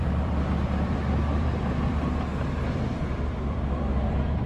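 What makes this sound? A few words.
diesel engine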